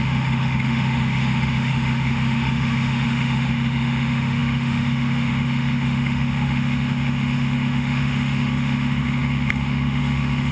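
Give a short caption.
Motorcycle engine running steadily at cruising speed, with wind rushing over the microphone.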